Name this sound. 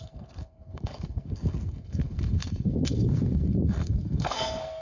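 pistol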